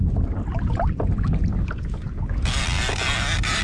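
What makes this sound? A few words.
kayak on water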